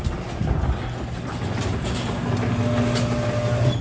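Overhead garage door going up: a steady mechanical rumble from the opener and the door running along its tracks, with a constant low hum and a higher steady tone joining in about halfway through.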